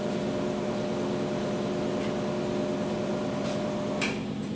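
Ammco bench brake lathe running steadily, its motor and spindle turning a mounted brake rotor with a steady hum and whine. There is a sharp click near the end, after which the whine drops away.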